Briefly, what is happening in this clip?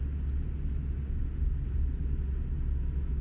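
Steady low rumble of engine and tyre noise heard inside a moving car's cabin.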